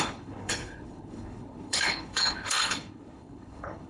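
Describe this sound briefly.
Glasses and ceramic plates clinking and knocking against each other and the wire racks of a dishwasher as they are handled, in irregular sharp clinks with short pauses between.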